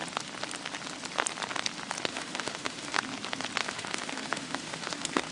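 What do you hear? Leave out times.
Rain falling in woodland, a dense patter of countless small drop ticks on the dead leaves and branches, over a low steady hum.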